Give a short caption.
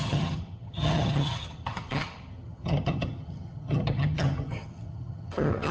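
Cordless impact wrench hammering in several short bursts as it undoes the front strut's mounting bolts, with short knocks between the bursts.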